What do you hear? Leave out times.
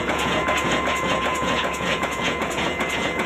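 Old stationary diesel engine running steadily: a dense, even mechanical clatter, with a steady whistle-like tone throughout.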